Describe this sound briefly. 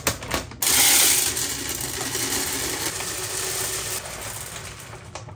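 Dry dog kibble and its foil pet-food bag being handled.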